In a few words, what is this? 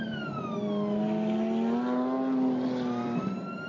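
police siren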